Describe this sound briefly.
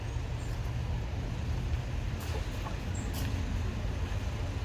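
Drain jetting machine running steadily with a low, continuous engine drone while its high-pressure hose jets a blocked drain through the rodding eye.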